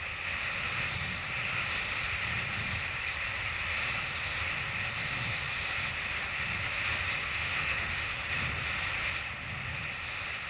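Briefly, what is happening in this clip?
Steady wind noise buffeting the microphone of a kiteboarder's camera, with a low, fluctuating rumble and the rush of the board skimming over choppy sea water.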